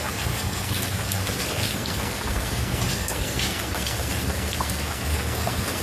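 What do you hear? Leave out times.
Steady heavy rain: an even hiss full of small drop ticks, with a low rumble underneath.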